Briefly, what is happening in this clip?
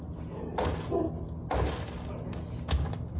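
Irregular knocks and clatters over a faint steady background.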